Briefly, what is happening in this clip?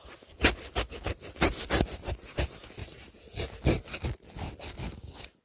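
A knife cutting open a boxer-brief retail box: scraping, clicking and tearing of the packaging, with a few loud sharp snaps.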